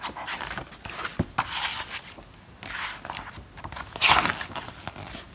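Paper rustling and crinkling as a book page is handled and turned, with the loudest rustle about four seconds in.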